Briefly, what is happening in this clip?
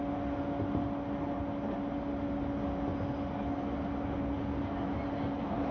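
Onboard running sound of a refurbished JR E231-series electric commuter train at a steady speed, heard inside a passenger car: continuous rumble and rail noise with a steady low hum.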